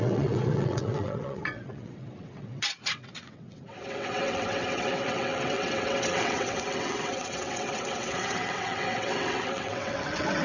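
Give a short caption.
Factory machinery running steadily, a continuous hum with light clicks and knocks.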